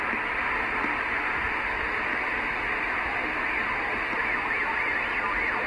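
Midland 79-893 CB radio receiving channel 38 on lower sideband. Its speaker gives a steady hiss of static with a faint, high whine that wobbles up and down in pitch, clearest near the end.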